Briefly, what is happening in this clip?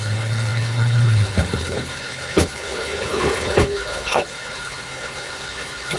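Small Parkside cast-iron bench vise handled on a wooden workbench. A low rumble builds early on as the vise is moved across the bench.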